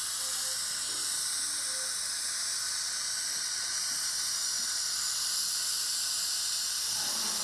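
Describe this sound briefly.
Dental implant surgical handpiece drilling an implant site through a surgical guide.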